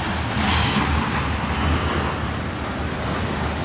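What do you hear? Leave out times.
Canadian Pacific freight train's covered hopper cars rolling past with a steady rolling noise.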